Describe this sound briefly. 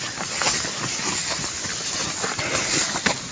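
Tall dry grass rustling and crackling as people and grazing cattle push through it, with irregular short crackles over an even hiss.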